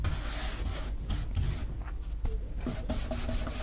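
Round wax brush scrubbing wax into a bare pine tabletop, rubbing with repeated strokes along the grain.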